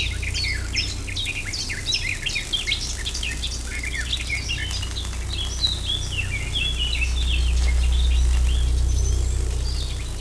Soundscapes > Urban
Ligne Haute Tension 4 avions
Electric noise & hum of an overhead power line in the countryside; birds in the background. A plane passing. Le bourdonnement et le grésillement d'une ligne à haute tension, dans la campagne bourguignonne. Des oiseaux chantent dans le fond.
ambiance, ambience, birds, buzz, countryside, edf, electricite, electricity, field-recording, haute-tension, hum, noise, overhead-power-line, power, sizzling, voltage